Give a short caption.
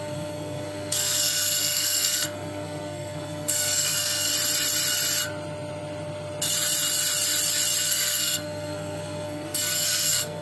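Jasper cabochon on a dop stick pressed against a spinning lapidary wheel in repeated strokes.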